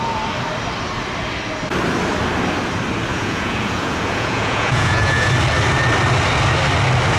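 Airliner engines running loud: a dense rushing roar with a faint high whine over it. The noise steps up abruptly twice, about one and a half and four and a half seconds in.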